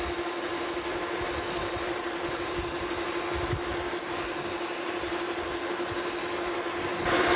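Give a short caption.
Metal lathe running, with its rotary phase converter, turning a steel shaft while a strip of fine emery cloth is held against it to polish it: a steady machine hum under a continuous rubbing hiss of abrasive on metal.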